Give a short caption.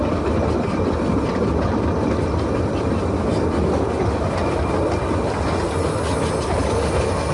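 Narrow-gauge passenger carriage rolling along the track, heard from on board: a steady rumble of the wheels with frequent clicks as they run over rail joints and pointwork.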